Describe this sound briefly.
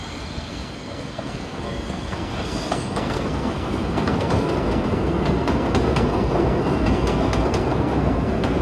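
R62 subway train approaching and running into the station.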